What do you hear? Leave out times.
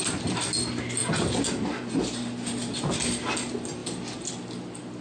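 American Bulldog running about on carpet: scattered thuds and scrabbles of its paws, with a few soft whimpers.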